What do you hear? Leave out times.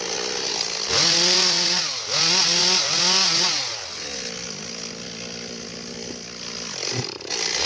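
Two-stroke gasoline chainsaw cutting into a wooden log, its engine note dropping under load in each cut and climbing back as the bar frees, over and over.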